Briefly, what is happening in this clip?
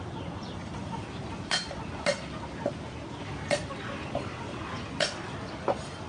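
Cleaver chopping on a thick round wooden chopping board.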